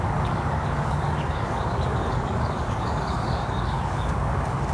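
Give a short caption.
Backyard hens clucking softly over a steady low background hum, with a few faint light ticks.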